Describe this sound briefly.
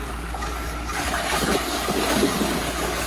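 Steady rush of water flowing from a tubewell outlet pipe into a shallow irrigation channel, over a steady low hum.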